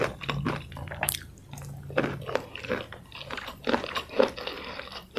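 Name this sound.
chewing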